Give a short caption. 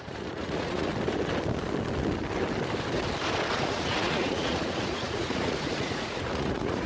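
Wind buffeting the phone's microphone.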